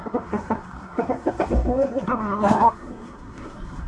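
Backyard chickens clucking in a quick run of short calls, loudest just before three seconds in, then dropping away.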